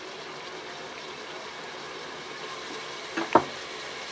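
Mutton gravy with freshly added chana dal simmering in an open pressure cooker, a steady soft hiss. Two quick sharp knocks come about three and a half seconds in, the second one louder.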